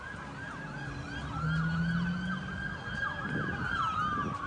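Emergency vehicle sirens. One yelps in rapid up-and-down sweeps, about three a second, while another wails in a slow rise and fall. A brief low droning tone sounds about two seconds in.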